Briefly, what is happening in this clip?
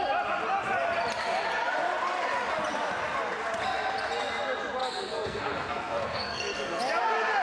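Basketball game sounds in a gym: overlapping shouting voices of players and spectators, continuous throughout, with a basketball bouncing on the hardwood court.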